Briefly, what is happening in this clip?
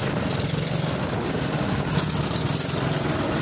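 Outrigger boat's engine running steadily underway, with water rushing and splashing along the hull and a few sharp knocks as the boat meets the waves.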